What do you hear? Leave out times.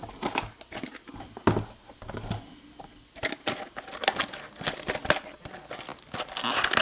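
Foil trading-card pack wrappers crinkling and rustling as packs are handled and stacked.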